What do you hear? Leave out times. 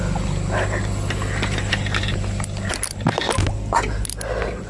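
Handling noise as a landed snakehead is grabbed by hand at a muddy ditch bank.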